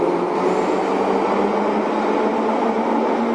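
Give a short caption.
London Underground 1972 Stock tube train pulling out and running away into the tunnel, a steady rumble with faint motor tones echoing along the tiled platform tunnel.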